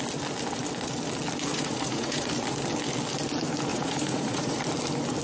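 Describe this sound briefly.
Tortilla pizza crust frying in butter in a hot stainless steel frying pan: a steady sizzle with a scatter of small crackles.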